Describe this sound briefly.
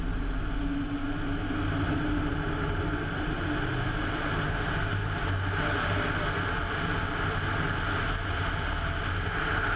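Rotec R3600 nine-cylinder radial engine of a Hatz biplane running in flight, mixed with propeller and wind noise; the engine note rises and falls with changes in power.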